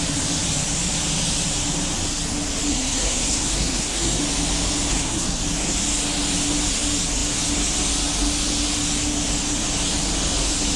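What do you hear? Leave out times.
Compressed-air hiss of a gravity-feed spray gun laying on acrylic primer wet-on-wet.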